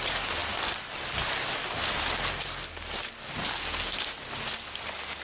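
Footsteps squelching on wet, muddy ground, with a steady outdoor hiss beneath and a few faint knocks.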